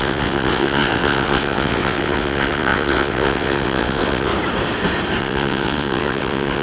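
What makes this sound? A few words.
freight train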